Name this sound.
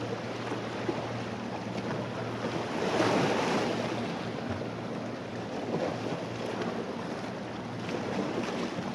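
drone and waves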